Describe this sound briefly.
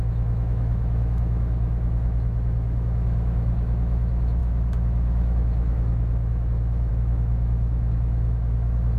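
Diesel engine of a spits, a small Dutch inland cargo barge, running steadily under way: an even, low drone that holds the same pitch and level throughout.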